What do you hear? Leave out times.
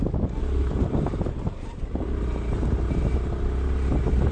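Motorcycle engine running as the bike rides slowly over a rough dirt road, with wind buffeting the microphone and a steady low hum.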